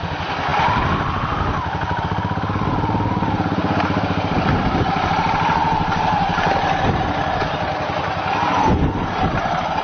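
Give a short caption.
Motorcycle engine running at low speed over a rough, stony dirt road, with knocks and rattles from the bike over the bumps.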